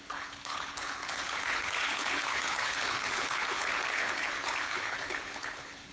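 Audience applauding, with the clapping starting about a third of a second in, building up, then dying away near the end.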